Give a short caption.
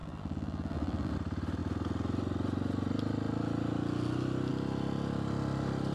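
1994 Honda XR650L's single-cylinder four-stroke engine running as the bike is ridden.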